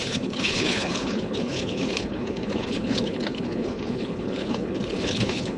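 Foil and paper food wrappers crinkling and rustling in short crackles over a steady hum inside a car cabin.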